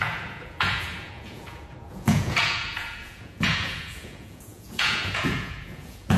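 Wooden practice swords (bokken) striking each other in a paired sword kata: about seven sharp clacks at irregular intervals, each echoing in the hall.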